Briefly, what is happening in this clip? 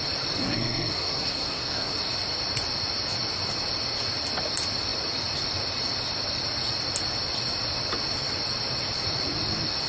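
Steady high-pitched insect drone, like crickets, with a few scattered sharp clicks.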